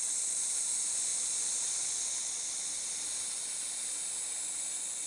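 1000 W handheld fiber laser welding torch with wire feed running a fillet seam in stainless steel sheet: a steady high hiss that eases a little about halfway through.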